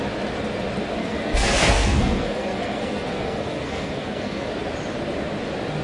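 Steady murmur of a baseball stadium crowd, with a brief louder rush of noise a little under one and a half seconds in.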